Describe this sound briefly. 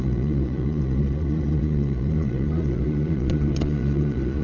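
Airliner engine and cabin noise heard from inside the passenger cabin: a steady, continuous low rumble with a hum and faint steady high tones.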